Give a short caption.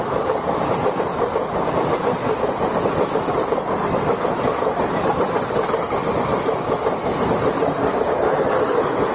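Passenger coaches of an express train rolling past close by, a steady rumble with the wheels clacking over rail joints.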